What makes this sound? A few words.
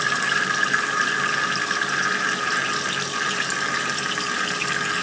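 water stream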